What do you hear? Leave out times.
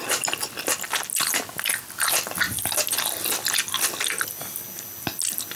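Close-miked eating sounds: wet chewing of dal and rice eaten by hand, with crunchy bites of raw salad and many sharp, irregular mouth clicks, loudest in a few clusters.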